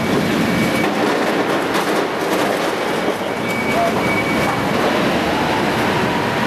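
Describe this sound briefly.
Machinery running with a steady rattling rumble.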